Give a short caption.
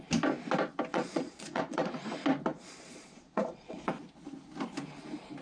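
Hands handling the parts of a partly assembled kayak crate.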